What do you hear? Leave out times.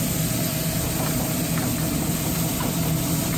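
Chopped sirloin patties and butter sizzling in a hot pan on a gas range over a steady mechanical hum.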